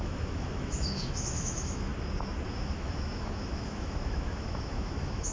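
Steady high-pitched insect trill in woodland, with a bird giving two high calls that fall in pitch, one about half a second in ending in a held high note, the other near the end.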